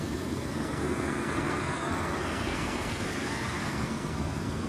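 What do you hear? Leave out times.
Road traffic noise.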